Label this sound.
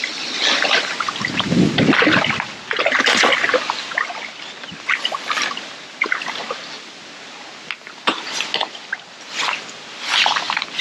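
water splashing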